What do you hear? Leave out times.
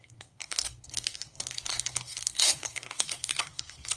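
Foil trading-card booster pack wrapper crinkling and tearing in the hands, in quick irregular crackles.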